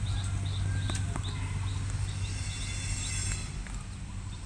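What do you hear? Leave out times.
Outdoor field ambience.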